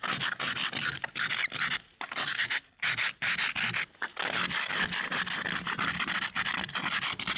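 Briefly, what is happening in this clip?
Plastic ice scraper rasping over an iced, snow-covered car windscreen in rapid strokes with brief breaks.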